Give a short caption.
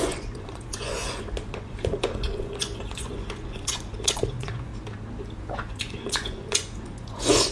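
Close-miked chewing and biting of braised pork belly, with irregular sharp mouth clicks throughout.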